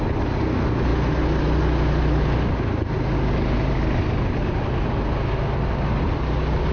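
Go-kart engine running hard, close up from the driver's seat as the kart laps the track. The note stays steady, with a brief drop about three seconds in and small changes in pitch as the kart takes the bends.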